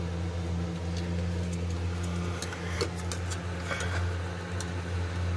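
Light, scattered clicks and taps as a clear plastic square is handled against a boat's propeller shaft, over a steady low hum.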